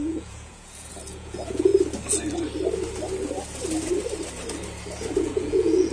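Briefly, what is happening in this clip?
Domestic pigeons cooing over and over, low and rolling.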